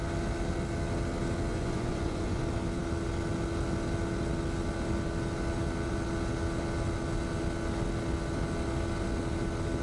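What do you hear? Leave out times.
Yamaha R15 V4's single-cylinder engine held at steady high revs in sixth gear near top speed, one constant engine note that does not rise or fall. Heavy wind rush on the microphone runs underneath.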